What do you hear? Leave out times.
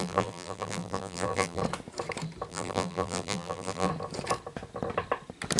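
Loading mechanism of a Sony SL-HF450 Betamax deck turned by hand through its belt to move the cassette basket: a dense, irregular run of small clicks and ticks from the gears and basket.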